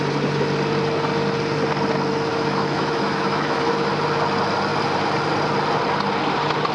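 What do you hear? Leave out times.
Engine of a 7¼ inch gauge miniature GP40 diesel-outline locomotive running steadily as it hauls the train.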